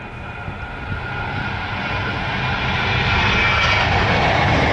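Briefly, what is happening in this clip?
Boeing 737-800 jet engines at take-off thrust as the airliner rolls down the runway, rotates and lifts off.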